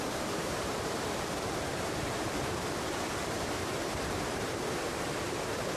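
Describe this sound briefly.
Waterfall's water rushing in a steady, even wash of noise.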